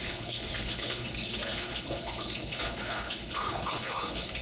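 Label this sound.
kitchen sounds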